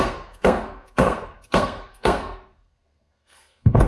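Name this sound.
hammer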